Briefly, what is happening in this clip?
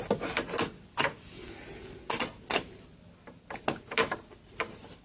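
Spark-plug socket wrench and ratchet clicking and scraping against metal in the plug well of a Ducati ST4 cylinder head, in repeated short bursts with pauses between. The plug is being worked loose from stripped threads.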